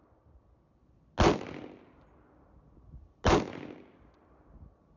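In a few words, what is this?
pistol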